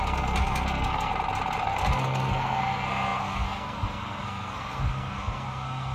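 Steady low engine-like rumble with a fast even pulse. A higher hum runs over it and fades out about three and a half seconds in.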